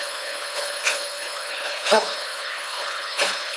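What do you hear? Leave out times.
A dog barks repeatedly at a running vacuum cleaner.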